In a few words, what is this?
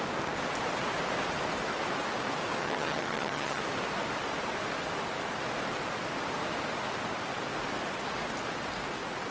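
rain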